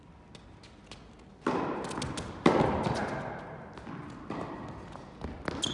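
Tennis ball hits echoing in a large indoor hall. A racket strikes a serve about one and a half seconds in, and a much louder hit follows about a second later, each ringing on. A few short high squeaks from shoes on the court come near the end.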